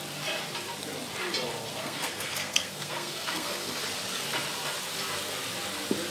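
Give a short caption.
Tomatoes tipped into a hot cast iron skillet of sautéed vegetables and andouille sausage, sizzling and steaming as they hit the pan, with a spoon scraping them from the bowl and stirring.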